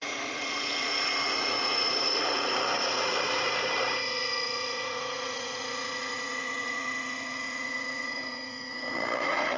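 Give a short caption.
T-Rex 600 radio-controlled helicopter flying out of sight: a steady multi-toned whine from its motor and rotors.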